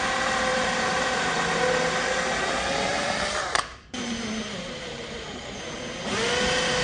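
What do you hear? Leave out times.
Electric drill with a twist bit boring pilot holes into a softwood board, the motor whining steadily under load.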